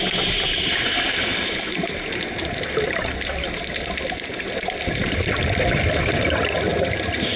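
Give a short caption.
Scuba diver breathing through a regulator underwater.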